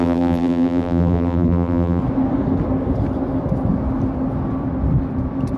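Street noise dominated by a steady low hum of idling vehicle engines, fading slowly.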